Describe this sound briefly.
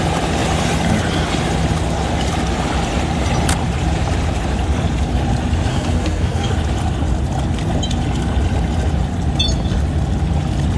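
Small waves lapping and splashing against jetty rocks, over a steady low drone.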